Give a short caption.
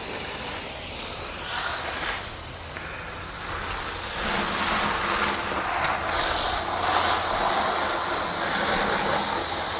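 Water spraying from a hose, rinsing soap off a motorcycle: a steady hiss that shifts as the stream moves over the bike, with brief dips.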